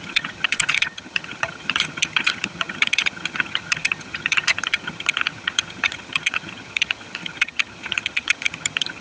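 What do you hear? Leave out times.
Rain falling, its drops striking a hard surface close by in a dense, irregular run of sharp ticks.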